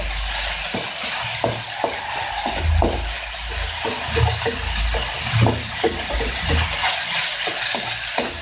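Wooden spatula stirring and scraping grated coconut around a nonstick wok, with a steady sizzle underneath and irregular soft knocks of the spatula against the pan, as the coconut filling begins to cook.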